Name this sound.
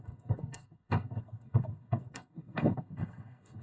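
metal parts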